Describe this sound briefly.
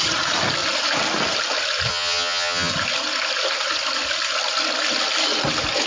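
Water pouring steadily into a 6-inch highbanker's hopper and running down its sluice.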